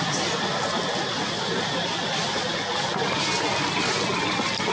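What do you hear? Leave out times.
Steady background hiss with no distinct source.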